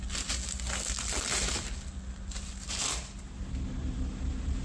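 Plastic cling film crinkling as it is peeled back from a glass bowl, in three short bursts, the loudest about one and a half seconds in.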